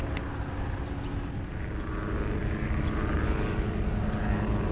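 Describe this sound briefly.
Steady low drone of a distant engine.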